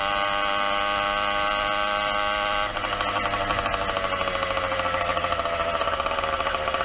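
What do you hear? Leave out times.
YD100 two-stroke bicycle engine running under way, its pitch climbing slowly as the bike gathers speed.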